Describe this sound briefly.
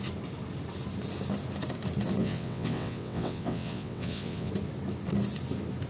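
Sheet of printer paper crackling and rustling as fingers fold it and press and slide along the creases, in irregular crinkles and light taps.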